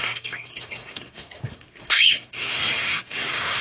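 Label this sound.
cockatiel chick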